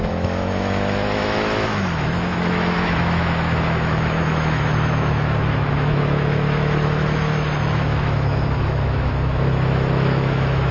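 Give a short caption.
Vehicle engine running steadily at road speed, with road and wind noise.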